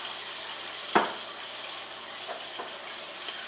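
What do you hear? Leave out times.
Vegetable oil and Grace browning sauce sizzling steadily in a hot pot while being stirred.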